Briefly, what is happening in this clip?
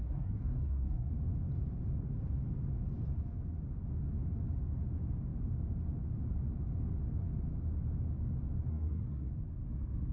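Steady rumble of a Hull Trains Class 802 train running at speed, heard from inside the carriage, with a faint hum of steady tones over it.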